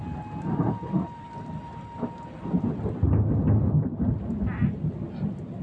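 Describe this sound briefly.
Heavy rain falling.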